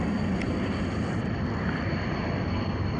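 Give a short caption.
Avro RJ85 with its four Honeywell LF507 turbofans running at low taxi power.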